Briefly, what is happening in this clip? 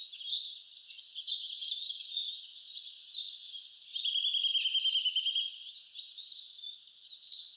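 Birdsong ambience: many short, high chirps.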